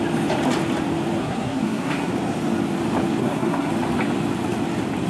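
JCB 3DX backhoe loader's diesel engine running steadily under load while the backhoe arm lifts its bucket, with a few light knocks.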